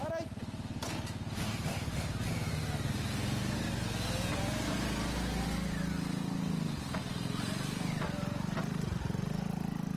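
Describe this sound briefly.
A group of motorcycles, among them a Kawasaki Ninja ZZR1400, running and being revved as they pull away one after another.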